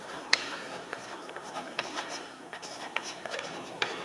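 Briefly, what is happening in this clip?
Chalk writing on a chalkboard: an irregular run of short taps and scratches as letters are stroked onto the board.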